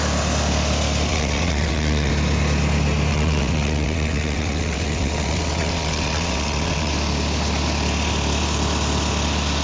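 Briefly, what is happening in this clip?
Engine-driven threshing machine running steadily as it crushes finger millet, with a constant low engine hum under a noisy rattle.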